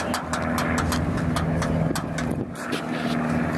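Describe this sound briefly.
An engine idling steadily, with a rapid, irregular run of sharp clicks over it.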